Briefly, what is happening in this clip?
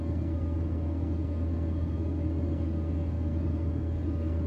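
Cabin noise of a Boeing 737-800 in flight, heard from a window seat: its CFM56-7B turbofan engines make a steady, unchanging drone, a deep hum with several steady whining tones above it.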